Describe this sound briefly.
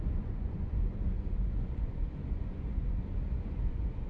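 Steady low road and engine rumble of a car cruising at highway speed, heard from inside the cabin.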